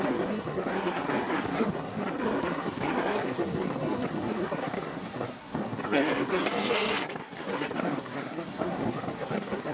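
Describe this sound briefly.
Wind buffeting the camera's microphone: a steady loud rush that swells and drops in irregular gusts.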